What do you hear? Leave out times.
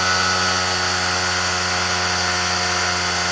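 Amphibious microlight trike's pusher engine and propeller running steadily in flight.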